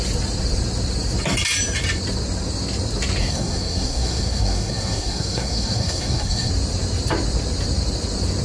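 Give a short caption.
Scattered sharp clicks and clinks of a metal spatula on a griddle and against a plate.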